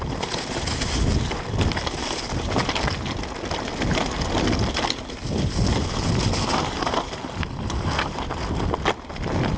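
Mountain bike riding fast down a rocky trail: tyres crunching over loose stones, and the bike clattering with frequent sharp knocks as it hits rocks and steps. Wind rumbles on the microphone throughout.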